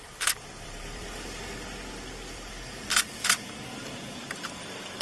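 Low steady rumble of an idling vehicle engine, with three sharp clicks: one about half a second in and two close together about three seconds in.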